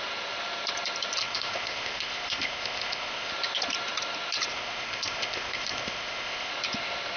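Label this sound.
computer keyboard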